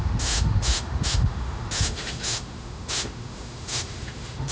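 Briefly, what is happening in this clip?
Rubber coating being peeled and rubbed off a car door handle.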